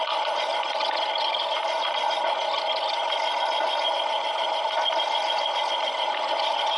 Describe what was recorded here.
Mine 7 is the only active mine in Longyearbyen and provides the town with coal. The recordings are from in the mine. The noise level inside is immense and I recorded by using contact mics on the different infrastructure connected to the machinery. The field recording is a part of The Cold Coast Archive.